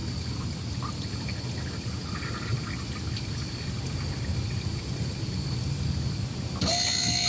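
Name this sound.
ABS pump motor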